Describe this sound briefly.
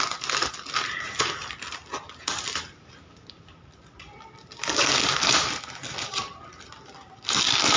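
Thin clear plastic packet crinkling as hands handle and open it and slide out a sheet of magnet stickers.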